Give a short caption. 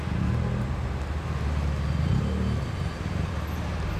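City street traffic: a steady wash of road noise from passing and idling vehicles.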